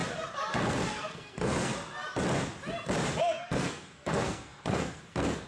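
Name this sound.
ring mat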